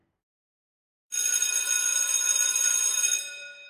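A bell rings loudly for about two seconds, starting after a second of silence, then fades away.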